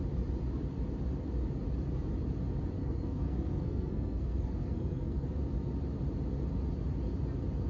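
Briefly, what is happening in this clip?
Steady in-flight drone inside the cabin of an Airbus A320neo, the deep rumble of its Pratt & Whitney PW1100G geared turbofan engines and the rushing airflow heard from a window seat by the wing, with a faint steady whine above it.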